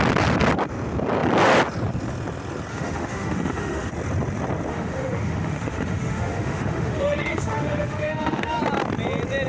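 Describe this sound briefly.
Wind buffeting the microphone of a moving motorcycle, over the bike's engine and road noise.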